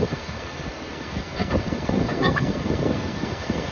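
Small waves breaking and washing up a sandy beach, a steady surging rush, with wind buffeting the microphone. Two faint short sounds come through about a second and a half and two and a half seconds in.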